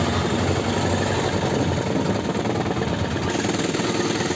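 Motorboat engine running steadily, heard from on board the boat.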